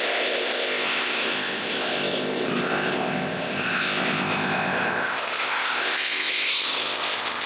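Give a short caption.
Small engines of several mini trikes revving up and down as they race, pitch rising and falling and swelling louder as riders pass.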